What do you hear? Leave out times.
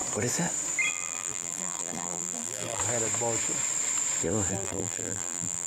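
Steady high-pitched drone of rainforest insects, unbroken throughout.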